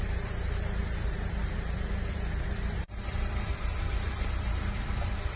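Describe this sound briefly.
A motor vehicle's engine idling, a steady low rumble with a faint hum.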